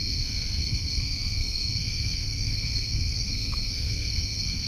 Midnight forest-field setting. Deer hisses at meas I am nearby. Crickets, katydids chant. A pine barrens tree frog can be faintly heard honking in the distance (headphones for that). Something is crunching near my placed recorder. I believe this may be a turtle.
Millville, NJ, USA